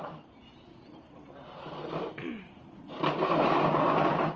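Wooden chair being turned and dragged on a concrete patio, its legs scraping loudly for about a second and a half near the end.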